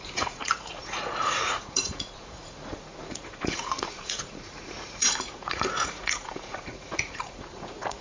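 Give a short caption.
Close-miked chewing and biting of fried chicken and green peas, with scattered sharp clicks of a fork against the plate.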